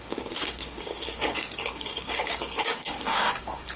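Close-miked chewing of a mouthful of spaghetti in meat sauce: soft wet mouth sounds broken by several sharp smacks and clicks.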